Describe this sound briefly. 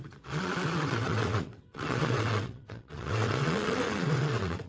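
Cordless drill driving a hole saw through a bus's side skirt panel, run in a string of short bursts with brief stops, its motor pitch sagging and climbing back as it bogs under load. The cutter is labouring and getting hot enough that the bit is likely smoking.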